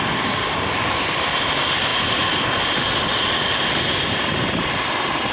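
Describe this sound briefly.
Airbus H135 T3 helicopter running on the helipad: a steady high turbine whine over a broad engine and rotor noise.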